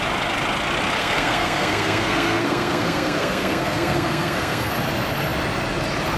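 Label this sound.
fire engine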